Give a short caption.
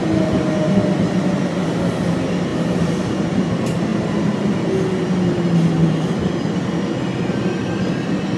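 Miami Metrorail train running on elevated track, heard from inside the car: a steady rumble of wheels and running gear.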